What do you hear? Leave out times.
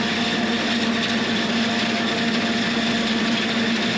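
A self-propelled forage harvester chopping standing corn close by, mixed with the engine of the truck running alongside it. It makes a steady, loud machine noise with a constant hum and whine that does not change.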